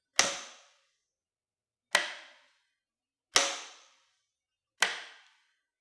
Sound effects > Objects / House appliances
Light Switch Flicking On and Off
A fairly clunky industrial light switch being flicked on and off. Perhaps someone has just woken up, or has just entered a dusty storage room, or maybe someone flicks the lights on and off to annoy a sibling. It's completely up to you! Enjoy! Recorded on Zoom H6 and Rode Audio Technica Shotgun Mic.
click, electrical, flip, industrial, light, lights, lightswitch, switch, switching